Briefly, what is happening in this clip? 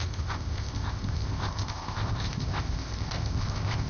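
Horse's hoofbeats on arena sand as it is ridden, faint and muffled over a low steady rumble.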